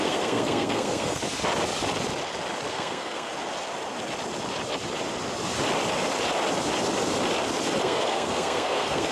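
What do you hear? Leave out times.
Ocean surf breaking and washing up a sandy beach, a continuous rushing wash of waves, with wind blowing on the microphone.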